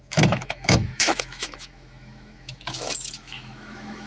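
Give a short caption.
Metallic clinking and jangling from handling inside the car cabin, in several short rounds, over the faint steady hum of the Honda Civic's engine idling just after a cold start.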